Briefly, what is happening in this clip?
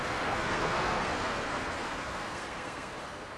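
Sea surf on a beach.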